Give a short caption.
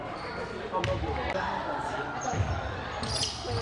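A basketball bouncing on a hardwood gym floor during play, with players' voices calling out, all echoing in a large sports hall.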